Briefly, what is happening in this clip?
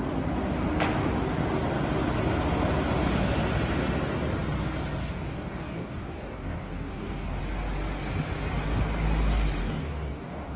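Double-decker bus engine and road traffic.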